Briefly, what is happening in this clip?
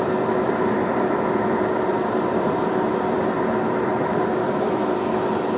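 Steady mechanical hum and rush of kitchen background noise over a simmering pot, with two faint steady tones running through it.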